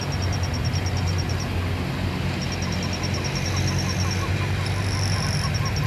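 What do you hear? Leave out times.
Insects calling at night.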